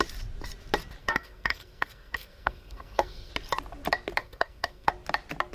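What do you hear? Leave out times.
A metal spoon clinking and scraping against a stainless steel bowl while mixing a thick cream-and-spice marinade, each tap ringing briefly.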